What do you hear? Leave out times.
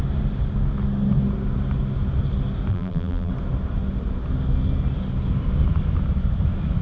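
Wind rushing over a camera microphone during tandem paraglider flight.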